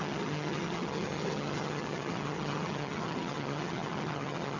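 Steady rumble and low engine drone of a diesel-hauled passenger train rolling slowly into a station.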